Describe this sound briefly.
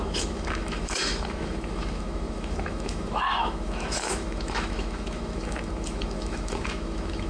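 Close-miked messy eating of a ripe, juicy East Indian mango by hand: skin peeled back and flesh bitten and chewed.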